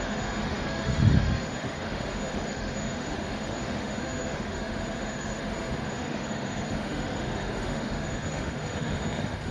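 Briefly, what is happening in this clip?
Class 66 diesel locomotive's two-stroke EMD V12 engine approaching slowly.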